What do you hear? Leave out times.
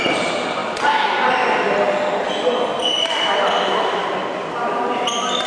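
Badminton doubles rally in a large, echoing sports hall: repeated sharp racket hits on the shuttlecock and footfalls on the wooden court, with voices talking throughout.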